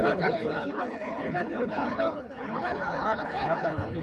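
A crowd of people talking at once: loud, overlapping chatter of many voices with no single voice standing out.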